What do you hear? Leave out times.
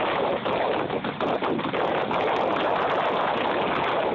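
Fireworks exploding: a few separate bangs, a short lull.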